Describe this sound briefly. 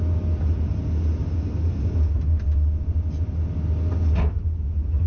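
Komatsu PC200 excavator's diesel engine running steadily with a heavy low rumble, heard from inside the cab, while the hydraulics swing and move the bucket; a faint whine comes and goes.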